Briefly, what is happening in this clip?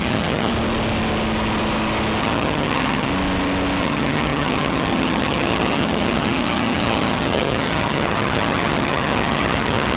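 Ultralight trike's engine and pusher propeller running loudly while taxiing.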